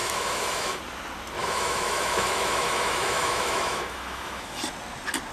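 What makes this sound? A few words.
frying pan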